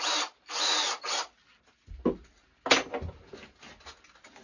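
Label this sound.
drill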